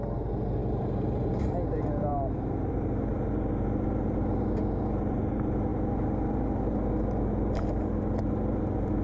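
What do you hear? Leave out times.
A small engine on the bowfishing boat running steadily at an unchanging speed, with a few sharp clicks now and then.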